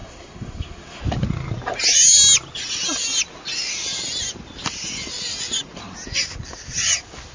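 Lions growling low over a kill, then a pig squealing shrilly while being eaten alive: one loud squeal about one and a half seconds in, harsher squeals for the next two seconds, and short ones near the end.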